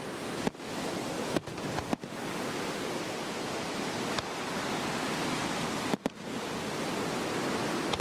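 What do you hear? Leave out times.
Aerial fireworks shells bursting with sharp bangs at irregular intervals, about a dozen in all, over a steady rushing of ocean surf and wind. The overall level dips briefly after each bang.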